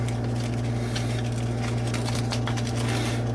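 Light clicks and taps of plastic K-cup pods being handled on a sheet of paper, over a steady low hum.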